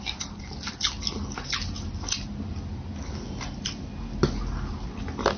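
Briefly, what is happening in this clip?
Close-miked chewing of fufu and peanut soup.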